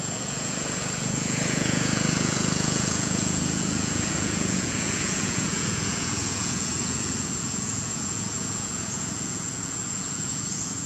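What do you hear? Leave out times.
Outdoor ambience of a steady high-pitched insect drone.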